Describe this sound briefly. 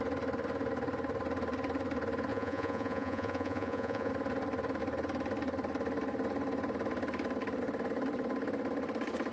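Hydraulic press running with a steady, loud pump hum as the ram pushes a perforated plate down into a steel cylinder. Later a crackling, hissing noise joins as the contents are squeezed and liquid is forced out around the ram.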